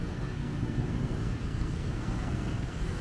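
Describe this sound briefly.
Busy road traffic: cars and motorcycles running and passing close by.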